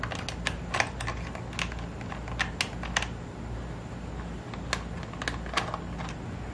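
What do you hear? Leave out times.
Scattered light clicks and taps of hands handling the plastic housing and parts of a Husqvarna 323L string trimmer and of a small Allen key.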